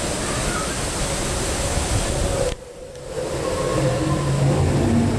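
Rushing, churning water of a river-rapids raft ride, a loud steady rush. It cuts out abruptly for about half a second near the middle, then builds back up.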